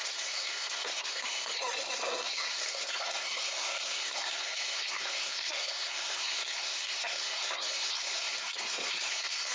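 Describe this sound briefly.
Beef chunks frying in hot oil: a steady sizzle with scattered crackles and pops.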